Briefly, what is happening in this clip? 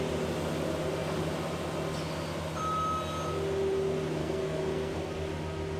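New Holland L218 skid steer's diesel engine running steadily while it works the shed floor. A few short, high beeps sound over it.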